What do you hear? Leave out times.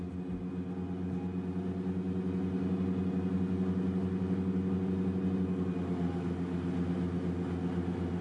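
De Havilland Canada Twin Otter's twin turboprop engines and propellers droning steadily on final approach to land.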